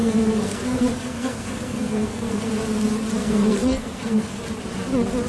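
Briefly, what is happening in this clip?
Many honey bees buzzing in a steady low hum of wingbeats, swelling louder now and then as single bees fly close past the microphone.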